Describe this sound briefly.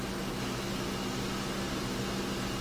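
A steady low hum with a faint hiss, like an appliance or ventilation running.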